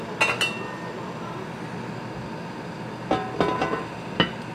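Kitchenware clinking: two ringing clinks near the start, a quick cluster of clinks past the middle and one last sharp clink near the end, over a steady background rumble.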